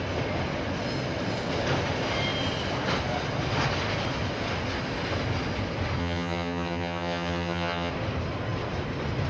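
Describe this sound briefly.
KiwiRail freight train passing: a steady rumble of wagons rolling on the rails, with a few faint clicks of the wheels scattered through it.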